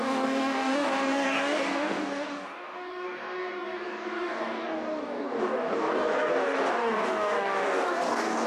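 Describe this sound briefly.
Several TC Bonaerense race cars' inline six-cylinder engines running hard together.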